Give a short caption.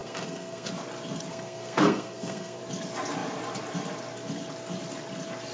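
Reef aquarium's powerhead and circulation running: steady trickling water with a low pump hum.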